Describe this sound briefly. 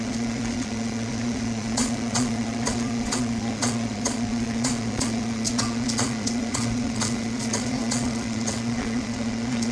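Newton's cradle balls clicking against each other at irregular intervals as a cat paws at them.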